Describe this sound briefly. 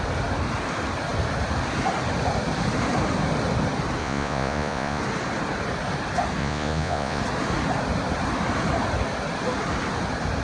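Ocean surf breaking and washing up the sand at the shoreline, with wind buffeting the microphone.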